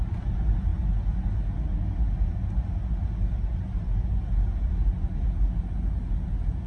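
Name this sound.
car interior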